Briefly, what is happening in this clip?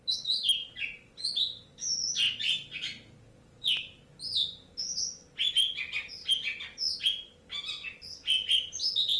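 Asian pied starling (jalak suren) singing: fast, varied chattering and whistled notes in short bursts with brief pauses between them, over a faint steady hum.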